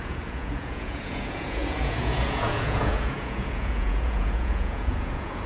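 A car passes close by on a city street, its engine and tyre noise building from about one and a half seconds in and fading near the end, over a low, steady traffic rumble.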